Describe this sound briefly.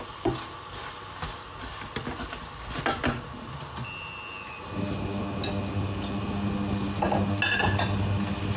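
A metal spatula scraping and clinking against a stainless steel frying pan as a saucy seafood stir-fry is stirred, in scattered sharp knocks.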